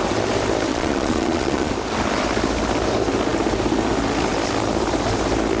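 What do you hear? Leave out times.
Military helicopter flying, its rotor and engine making a steady, beating drone.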